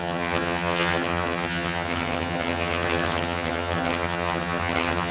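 Strong wind blowing steadily across the microphone, with choppy, wind-driven water splashing.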